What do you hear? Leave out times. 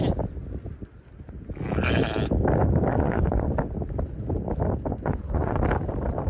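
A flock of Karakachan sheep bleating several times, separate calls over a constant low rustling and shuffling of the crowded animals.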